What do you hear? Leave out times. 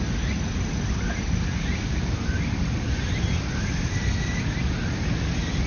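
Birds chirping, many short quick calls scattered throughout, over a steady low rumble and a constant high-pitched whine.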